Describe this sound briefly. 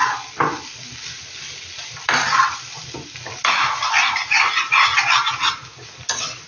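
A metal spoon stirring and scraping prawns around a frying pan as they sizzle, in repeated bursts of scraping over a quieter steady sizzle.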